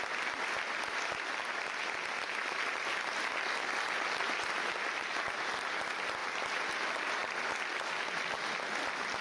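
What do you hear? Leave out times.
Audience applauding steadily, a dense even clapping of many hands.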